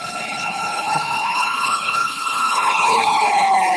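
Fire engine siren wailing: its pitch rises slowly for about two seconds, then falls away.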